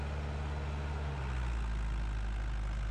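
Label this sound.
tractor engine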